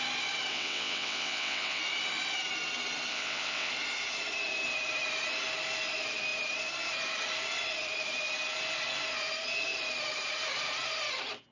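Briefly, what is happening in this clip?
Electric drill spinning a tapered die grinder bit at high speed, grinding a pilot hole wider in hard bed rail steel.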